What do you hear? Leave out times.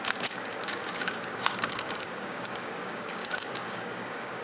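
Hard plastic parts of a transforming robot toy clicking and rattling as they are moved into place by hand.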